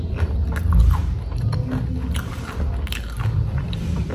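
A person biting and chewing crispy fried potato sticks, with faint crunches now and then.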